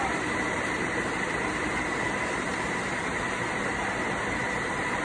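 Steady, loud industrial machinery din with a thin steady whine, unchanging throughout.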